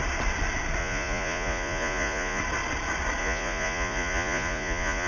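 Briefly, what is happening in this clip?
Mountain bike rolling fast over a packed dirt trail, heard through a bike-mounted camera: a steady low rumble and rattle from the tyres and frame vibration.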